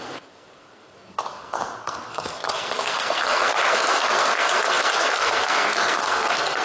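Audience applause: a few scattered claps about one and a half seconds in, quickly building into full, steady applause from many hands.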